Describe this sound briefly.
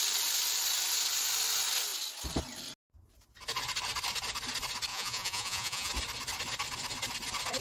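Angle grinder with a cut-off disc cutting a small steel tube clamped in a bench vise, in three steady runs separated by short pauses.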